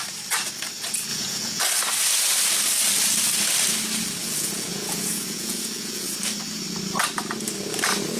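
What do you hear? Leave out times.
Scattered sharp cracks and rustles of a long-pole harvesting sickle (egrek) working at an oil palm's fronds and fruit stalks.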